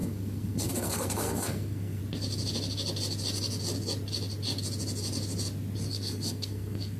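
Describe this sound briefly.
Soft (dry) pastel stick rubbing and scratching over pastel card in short, faint strokes, over a low steady hum.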